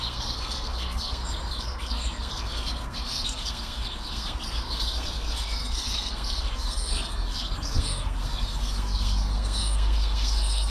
Lewes, UK - Starling Roost
A mixture of Starlings and House Sparrows can be heard in several bushes along this path chattering away as the sun starts to set. On one side of the path is the River Ouse and the other a Tesco car park.
Tascam DR-05 with wind muff wedged into bushes. Can also hear traffic on the A2029 Phoenix Causeway and a number of people walking by.
15 February 2017, 17:05